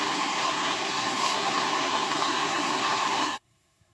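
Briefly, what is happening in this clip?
Matsui front-loading washing machine running.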